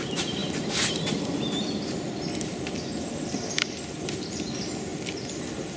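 Outdoor campsite ambience: a steady low rushing noise with scattered sharp clicks, one clear one about three and a half seconds in, and a few faint high chirps.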